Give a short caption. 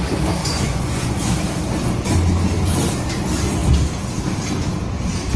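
MTR Island Line M-Train running, heard from inside the car: a steady rumble of wheels on track with a few sharp knocks.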